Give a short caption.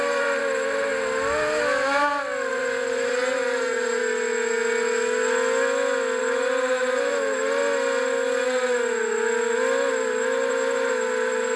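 Small FPV quadcopter's electric motors and propellers whining steadily, heard from its onboard camera.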